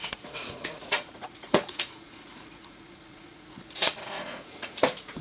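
A cat shifting about inside a cardboard storage-box cubby, making scattered light taps, knocks and scrapes on the cardboard, some in quick pairs, with a few sharper knocks among them.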